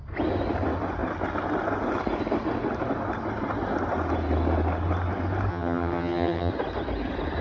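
Traxxas Rustler RC truck driving hard over loose gravel, its spinning tyres throwing stones: a loud, rough gravelly rush that starts suddenly about half a second in.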